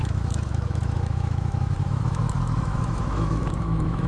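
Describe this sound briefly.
Bajaj V15's single-cylinder engine running as the motorcycle is ridden along a dirt and gravel track.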